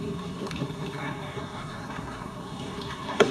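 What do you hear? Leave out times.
Dry reeds and twigs rustling and crackling as someone pushes through brush.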